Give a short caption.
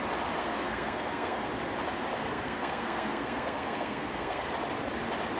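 Tokyu 5050 series 4000-subseries electric train running through the station at speed.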